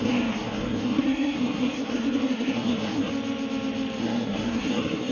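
Brushless motors and props of a 6-inch FPV quadcopter (Eachine 2407 1850KV motors, Ethix K2 props) whining, heard from on board. The pitch dips right at the start as the throttle comes off, holds fairly level, then steps up about four and a half seconds in as the throttle is pushed again.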